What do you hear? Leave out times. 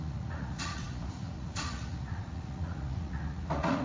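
Kitchen clatter: a handful of sharp knocks and clanks of kitchenware.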